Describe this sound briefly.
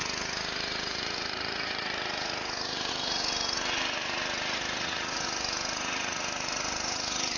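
Motorised flour mill (chakki) running steadily, grinding roasted chickpeas into sattu.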